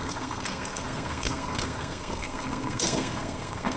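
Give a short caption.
A metal spatula stirring a thick, simmering vegetable curry in a kadai, with several sharp clinks of metal against the pan over a steady bubbling hiss.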